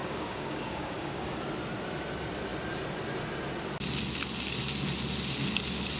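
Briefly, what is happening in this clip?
A siren wails in the distance, its pitch slowly falling and rising, over a steady low hum.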